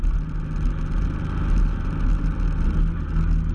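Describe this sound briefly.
Honda NT700V Deauville's V-twin engine running steadily under way, over a heavy low rumble.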